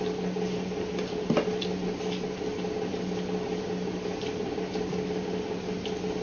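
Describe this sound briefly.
Eating sounds: wet chewing and scattered small clicks of dishes, over a steady electrical hum.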